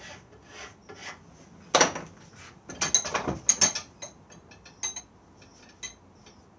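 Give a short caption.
Clicks and knocks of tools and wood being handled at a workbench.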